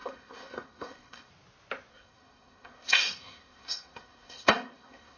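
Scattered plastic clicks and knocks from handling the mower engine's fuel cap and a plastic gas can with its spout, with a brief scraping rasp about two and a half seconds in and a sharp click near the end.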